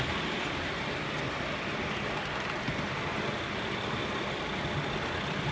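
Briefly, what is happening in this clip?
LBSC Heilan Lassie 3.5-inch gauge live steam locomotive running at speed. The wheels rush on the rail and the exhaust blows steadily, with a constant hiss high in the sound.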